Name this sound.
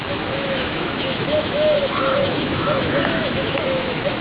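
animal call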